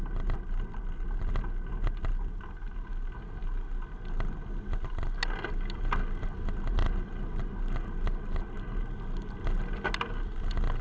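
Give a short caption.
Steady low rumble and rattle picked up by an action camera sealed in a waterproof case on a moving bicycle's mount, from road vibration and wind, with a few sharp knocks along the way.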